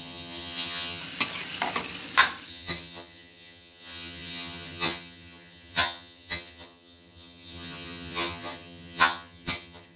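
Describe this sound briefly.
Steel spoon stirring potato masala in a metal pan, scraping and knocking against the pan at irregular intervals, over a low sizzle from the hot filling.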